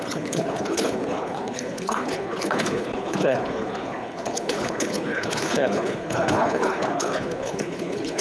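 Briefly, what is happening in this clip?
Low background murmur of voices around a poker table in a card room.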